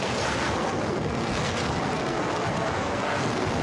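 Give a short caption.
Loud wind rushing over a phone microphone at a moving car's open window, with road and traffic noise underneath.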